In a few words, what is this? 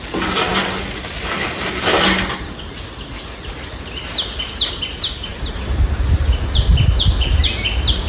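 bird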